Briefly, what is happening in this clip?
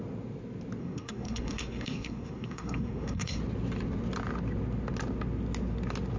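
Scattered small clicks and taps as BBs are pressed one by one into the chambers of an airsoft revolver's swung-out cylinder, with metal handling clicks from the revolver.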